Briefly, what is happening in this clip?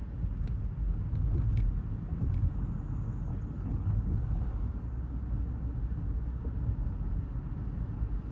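Car driving along a road: steady low rumble of tyre, road and engine noise.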